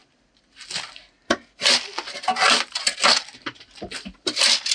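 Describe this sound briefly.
Irregular rustling, scraping and knocking of hand work as wooden boards are set along the base of a log wall.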